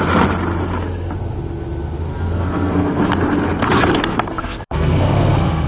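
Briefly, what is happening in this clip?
SUV engine running at low revs, a steady low hum.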